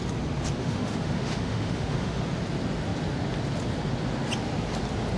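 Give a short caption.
Steady rushing noise of a wet city street in the rain, heaviest in the low end, with a few scattered light ticks.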